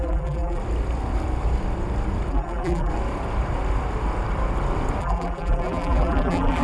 Utena, Lithuania. inside the railings
small microphones pkaced inside the railings pipe. strange warbled resonances
27 November 2020, ~18:00